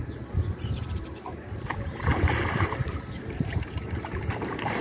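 Hooked tambaqui thrashing and splashing at the water's surface as it is played to the bank, with a louder stretch of splashing about two seconds in.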